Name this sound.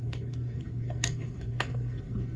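clicking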